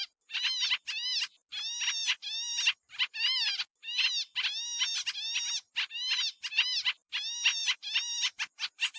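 Pied triller (kapasan kemiri) calling noisily in a rapid, unbroken series of notes, about two a second, some in quick pairs. Each note arches up then down in pitch. This is the busy call used as a bird-catcher's lure recording.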